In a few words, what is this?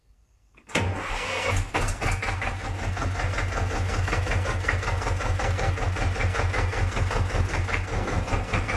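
tractor engine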